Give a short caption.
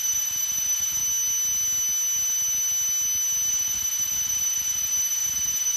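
A steady high-pitched tone over a constant hiss, unchanging in pitch and level.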